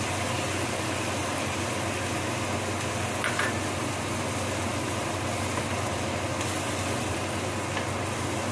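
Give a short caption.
Pork strips sizzling as they fry in a pan, stirred with a wooden spatula that knocks against the pan now and then.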